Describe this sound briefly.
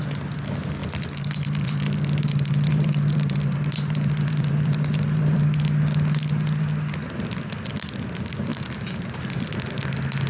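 Fire burning in a steel burn barrel, crackling with scattered sharp pops, over a steady low hum.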